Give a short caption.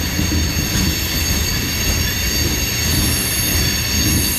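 Coal train's hopper cars rolling across a steel trestle: a steady low rumble with wheel squeal in high ringing tones.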